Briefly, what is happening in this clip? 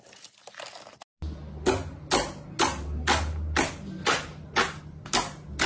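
Hands squishing slime, in three short takes. First come dense crackles from bubbly red slime.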